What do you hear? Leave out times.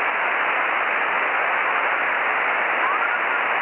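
Radio receiver static.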